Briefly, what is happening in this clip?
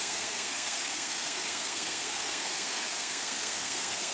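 Small waterfall pouring onto rocks, a steady rushing hiss of falling and splashing water.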